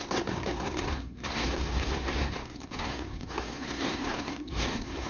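Package wrapping crinkling and rustling in irregular bursts as a child unwraps it by hand, loudest near the end.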